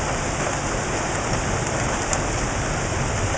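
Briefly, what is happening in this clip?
Steady rain falling.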